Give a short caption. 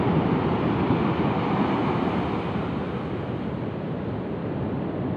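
Surf breaking and washing up a sandy beach, a steady rush of water that swells and eases.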